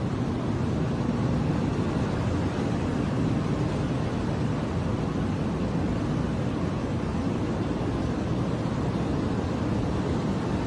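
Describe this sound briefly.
Loud, steady din of fibre-processing machinery running on a filter-felt production line, the hoppers and carding machines of the process going without a break.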